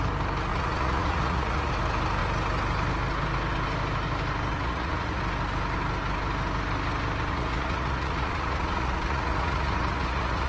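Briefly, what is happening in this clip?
Tractor engine running steadily while its loader handles a log.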